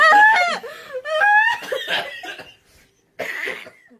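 High-pitched laughter in long squeals that rise and fall, dying away about three seconds in, then a short breathy burst, like a cough or a gasp of laughter, near the end.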